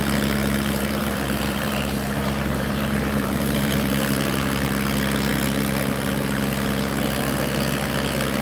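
Sonalika and Farmtrac tractors' diesel engines running flat out under full load in a tractor tug of war, each pulling against the other with its front wheels lifted. The engines make a steady drone at constant pitch.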